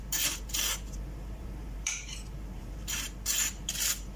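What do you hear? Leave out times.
Table knife spreading butter on a slice of bread.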